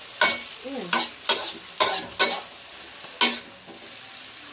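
A spatula strikes and scrapes a wok while noodles are stir-fried, with about eight sharp, irregular clanks over a faint sizzle. The clanking stops for the last second or so.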